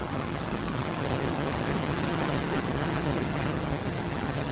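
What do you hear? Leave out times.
Boeing 777-300 airliner on landing approach.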